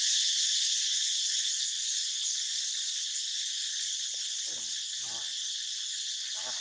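Steady high-pitched chorus of insects trilling without a break. A few faint, brief voice-like sounds come in the second half.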